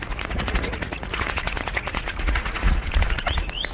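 A bird bathing in a shallow bird bath, beating its wings in the water: a rapid, dense run of small splashes. Near the end come a few short rising bird chirps.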